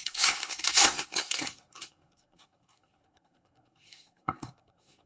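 A foil trading-card pack, a 2020 Panini Legacy Football hobby pack, torn open by hand: a crackly tearing for about two seconds. Later come a faint rustle and a short click as the stack of cards is handled.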